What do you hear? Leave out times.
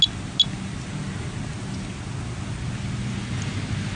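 Monitor 4 Geiger counter clicking sparsely.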